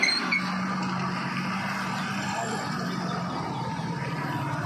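Steady rushing of a flood-swollen river, with a vehicle engine humming close by. A horn begins to sound right at the end.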